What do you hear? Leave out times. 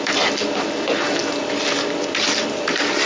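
Spatula stirring thick, wet zucchini fritter batter in a plastic bowl: soft squelching with scattered light clicks of the spatula against the bowl.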